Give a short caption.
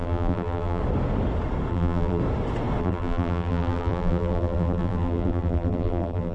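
Wind buffeting a car's hood-mounted GoPro microphone while driving, mixed with road and tyre noise: a steady low rumble.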